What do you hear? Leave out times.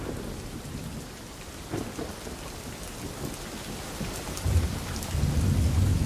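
Steady rain with low rolls of thunder swelling and fading several times.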